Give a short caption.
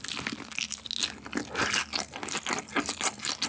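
Close-miked biting and chewing of grilled whole beef large intestine (daechang).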